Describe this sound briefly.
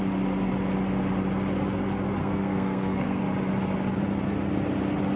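Diesel engines of farm tractors hauling silage trailers and a John Deere 7500 self-propelled forage harvester, running steadily.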